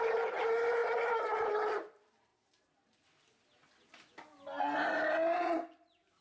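Baby elephants bellowing at milk feeding time: a long, loud, steady cry that cuts off about two seconds in, then a second, lower cry of about a second starting about four and a half seconds in.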